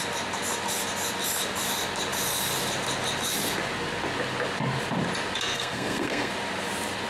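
Skirt fabric rustling and flapping in the draught of a small circulator fan, in irregular bursts over the fan's steady running noise. A few brief taps or knocks come between four and a half and six seconds in.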